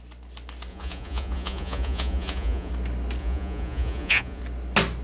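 A deck of tarot cards being shuffled by hand: a fast, dense patter of card clicks over a steady low rumble.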